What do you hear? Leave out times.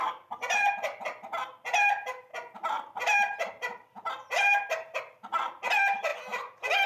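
Chicken clucking.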